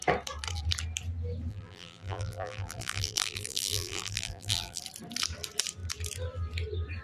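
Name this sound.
candy wrapper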